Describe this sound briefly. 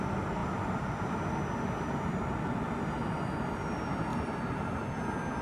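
Honda Step WGN e:HEV hybrid powertrain (2.0-litre four-cylinder engine and electric drive motor) heard from inside the engine bay while cruising at about 60 km/h: a loud, steady drone with a thin high-pitched electric motor whine on top.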